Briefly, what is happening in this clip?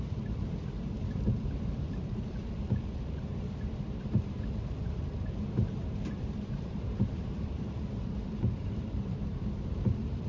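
Car cabin noise while driving in the rain: a steady low rumble of tyres on a wet road and the engine, with rain on the car.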